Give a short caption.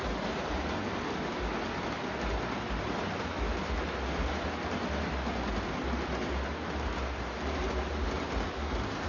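Lionel O-gauge freight cars rolling past on three-rail tubular track: a steady rolling rush of wheels on the rails.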